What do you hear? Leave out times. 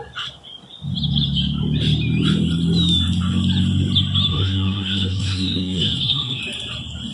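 Small birds chirping with short, quick calls throughout.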